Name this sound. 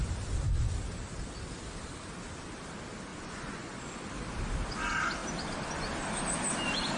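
bird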